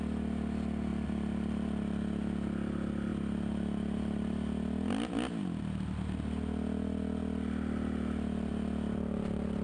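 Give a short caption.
Honda TRX450R sport quad's single-cylinder four-stroke engine under way.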